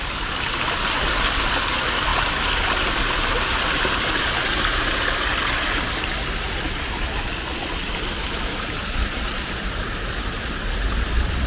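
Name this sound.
waterfall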